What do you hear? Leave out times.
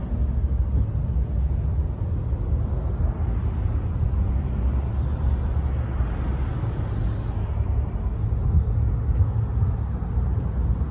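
Steady low rumble of road traffic around an outdoor car yard.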